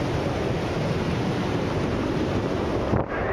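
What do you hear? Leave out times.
Low-flying jet aircraft roaring past.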